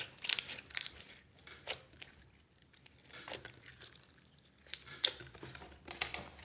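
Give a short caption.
Glossy slime being squeezed, folded and pressed by hand, giving sharp wet clicks and pops in flurries with quieter spells between.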